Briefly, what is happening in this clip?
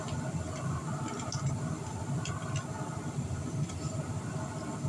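A steady low mechanical hum.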